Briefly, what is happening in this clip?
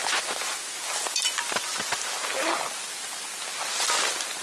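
Rustling of clothing and a backpack being packed, with snow crunching underfoot and a few sharp clicks.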